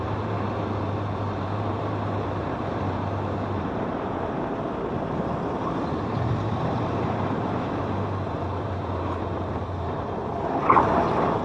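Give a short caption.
Kawasaki motorcycle riding through town, its engine hum shifting up and down with throttle and gear changes under a steady wash of wind and road noise.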